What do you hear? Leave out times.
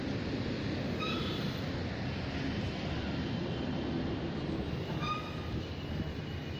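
Steady low rumble of outdoor city background noise.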